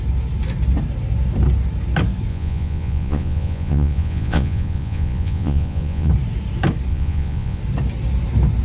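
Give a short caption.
A car driving in the rain, heard from inside the cabin.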